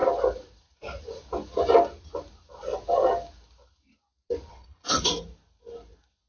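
Spatula stirring and scraping chopped onions and green onions frying in bacon grease in a nonstick pot, in three strokes about a second each, followed by two short knocks as the spatula is lifted away.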